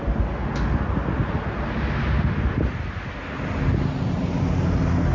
Sound effects > Vehicles
Sun Dec 21 2025 (6)
highway, car